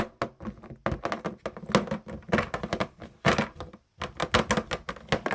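Rapid, irregular tapping and clicking in quick runs with short pauses: hands handling small plastic toy figures and the phone right at its microphone, the toys knocking on a hard floor.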